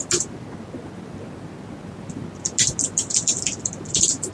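Typing on a computer keyboard: a few keystrokes at the start, a pause of about two seconds, then a quick run of keystrokes through the second half.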